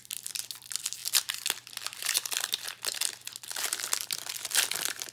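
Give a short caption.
Foil wrapper of a Magic: The Gathering Jumpstart booster pack crinkling and tearing as it is pulled open by hand.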